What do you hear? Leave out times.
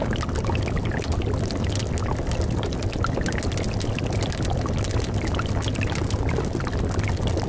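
Cauldron of liquid bubbling steadily over a low rumble, mixed with the scattered crackle of a wood fire.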